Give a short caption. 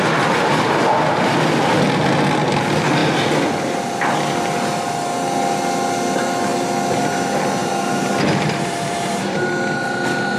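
Low-RPM rotary industrial wood grinder shredding lumber: a continuous, rough grinding crunch as the cutter rotor chews the wood into chips.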